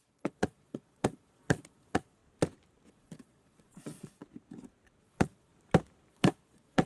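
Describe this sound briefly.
Wooden baton striking the spine of a small fixed-blade knife driven into dry, hard, knotty deadwood, batoning it to split the wood.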